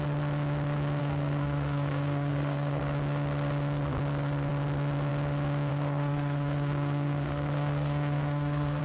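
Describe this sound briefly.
Motorcycle engine running at a steady cruising speed, a constant drone that holds an almost even pitch, with wind rushing past.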